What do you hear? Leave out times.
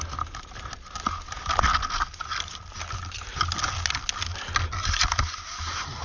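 Climbing gear being worked by hand: yellow climbing rope dragged through a metal rope adjuster and carabiners on a climbing harness, giving irregular clicks, scrapes and knocks, with conifer branches rustling.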